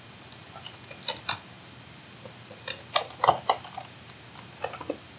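Computer keyboard keys tapped in short runs: a few quick clicks, a louder cluster a little past the middle, and a last few near the end.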